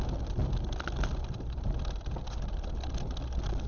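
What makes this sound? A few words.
car engine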